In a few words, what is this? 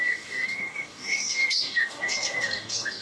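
bird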